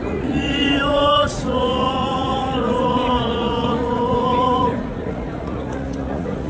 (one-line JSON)
{"title": "Pl. de la Cathédrale, Strasbourg, Frankreich - blind singer in front of the cathedral", "date": "2022-08-19 22:44:00", "description": "in the evening, many tourists and people, a blind singer collects money.(ambeo headset)", "latitude": "48.58", "longitude": "7.75", "altitude": "154", "timezone": "Europe/Paris"}